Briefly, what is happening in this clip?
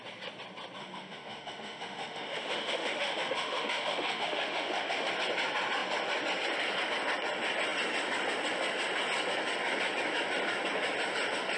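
Recorded sound of a train running.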